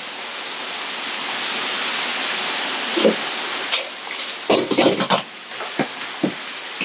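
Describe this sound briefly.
Fiberglass insulation batts rustling and crunching as they are handled and cut under a wooden board.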